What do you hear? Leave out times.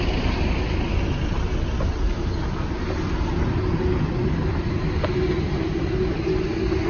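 A car driving past on an asphalt street.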